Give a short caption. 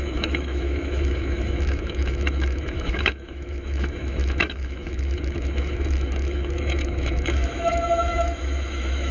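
Wind buffeting the microphone of a camera on a moving bicycle, a loud steady rumble, over tyre noise on a wet road and passing car traffic.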